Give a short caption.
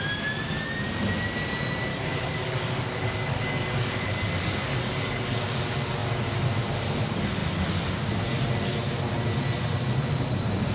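Boeing 747's jet engines running with a high whine over a steady rumble.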